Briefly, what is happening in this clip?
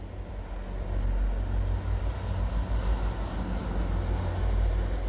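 Green Line light-rail train running on an elevated track, heard as a loud, steady low rumble.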